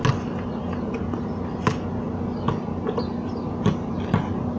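A basketball bouncing on a concrete court: four or five sharp bounces at uneven intervals, the loudest just after the start and two close together near the end.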